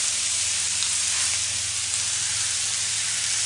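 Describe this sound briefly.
Meat and vegetable skewers sizzling steadily on a hot grill fire plate.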